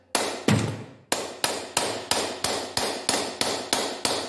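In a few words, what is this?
hammer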